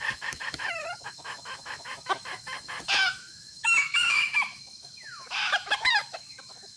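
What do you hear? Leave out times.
Chickens clucking in rapid runs, with a rooster crowing at times.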